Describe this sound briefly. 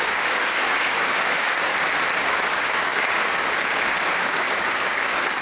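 A large congregation applauding steadily.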